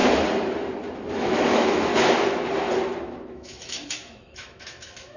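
Metal pull-out tray of a heavy-duty wire dog crate scraping along its runners, in two long swells, followed by a few sharp metallic clicks and knocks as the crate is handled near its door latches.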